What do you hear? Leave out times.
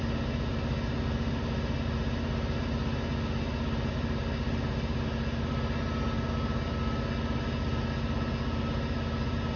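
Cummins QSK50 V16 diesel engine of a 2250 HP frac pump unit running steadily, with its transmission in gear and the pump driveline turning.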